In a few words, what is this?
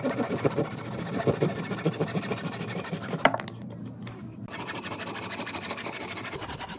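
hand saw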